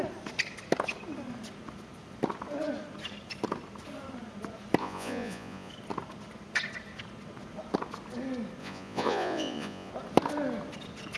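Tennis rally on a hard court: a serve and then crisp racket strikes on the ball, one about every second to second and a half. Most strikes come with a short grunt from the player, falling in pitch.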